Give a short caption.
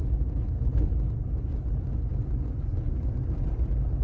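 Steady low rumble of a car driving slowly over a street of interlocking concrete pavers, heard from inside the cabin.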